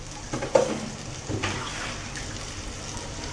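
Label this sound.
water tap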